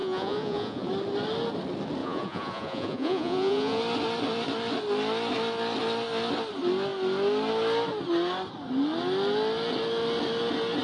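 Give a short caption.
Drift car engine revving hard while drifting.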